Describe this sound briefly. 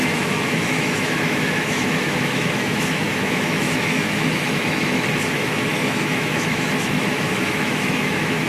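Combine harvester running steadily while harvesting, heard from inside the cab: a loud, even engine and threshing drone.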